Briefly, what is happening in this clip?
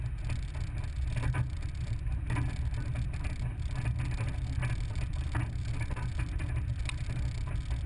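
Off-road vehicle driving slowly along a gravel and dirt forest track: a steady low engine and tyre rumble, with frequent short clicks and knocks from stones and bumps under the wheels.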